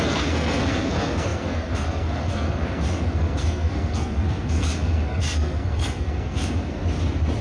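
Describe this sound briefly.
Freight train of tank wagons hauled by an electric locomotive rolling past with a steady low rumble.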